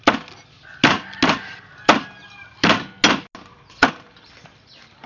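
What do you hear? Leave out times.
Cleaver chopping long beans on a wooden chopping block, in quick runs of sharp strikes with pauses between them. Chickens cluck in the background.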